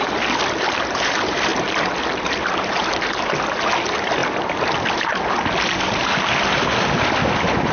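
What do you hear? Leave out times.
Water splashing and lapping against a kayak's hull as it moves, with wind on the microphone. A few sharper splashes or knocks stand out.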